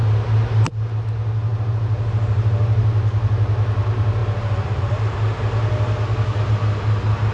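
Diesel engine of a tracked feller buncher running steadily, heard from inside its cab, with a single sharp click about a second in.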